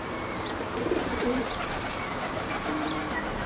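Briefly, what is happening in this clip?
Pigeons cooing over and over in short groups of low, soft calls, with faint chirps from other birds.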